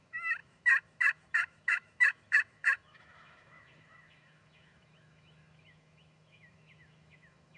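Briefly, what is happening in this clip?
Turkey calling.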